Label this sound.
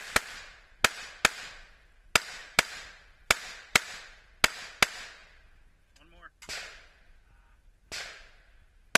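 gunshot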